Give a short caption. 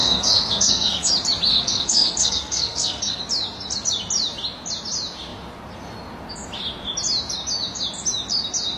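Birds chirping and singing in repeated short phrases.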